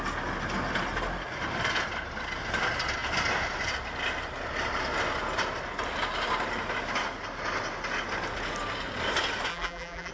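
Heavy steel pipe and pipe-laying machinery sliding and tumbling down a dirt slope: a loud, noisy rumble full of crackling knocks and crashes, easing a little near the end.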